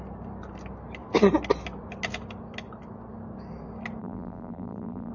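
Light metallic clicks and ticks from hand tools working on a wire shopping cart's wheel caster, with a short louder clatter of metal about one and a half seconds in, over a steady low hum.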